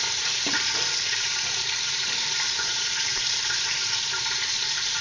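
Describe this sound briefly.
Onions frying in hot ghee in a cooking pot: a steady, even sizzle.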